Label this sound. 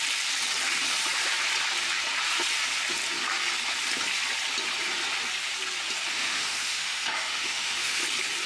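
frying food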